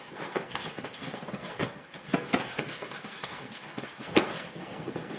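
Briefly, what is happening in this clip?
A floor squeegee scraping soapy water off a soaked rug onto a tile floor, with rubber boots stepping on the wet tiles: irregular soft knocks and scrapes.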